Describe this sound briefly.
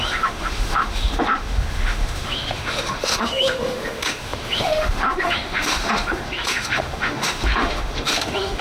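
Domestic fowl calling.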